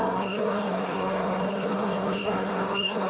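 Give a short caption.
Kubota ARN460 rice combine's diesel engine and threshing machinery running steadily under load, heard from inside the cab.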